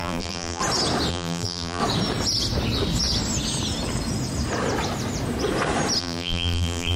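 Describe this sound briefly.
Several wild birds singing and calling, with many short chirps and whistles throughout, over a low outdoor rumble. Occasional rustles and knocks come from camping gear being handled close by.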